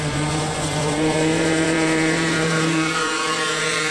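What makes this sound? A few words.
buggy engine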